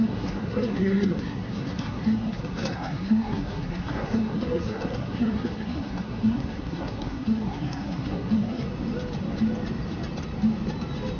Dentro do avião no aeroporto Galeão no Rio de Janeiro, aguardando o vôo para Fortaleza.